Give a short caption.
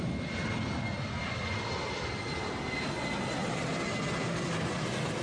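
Jet engines of a GOL Boeing 737 at go-around thrust as the airliner climbs away low overhead.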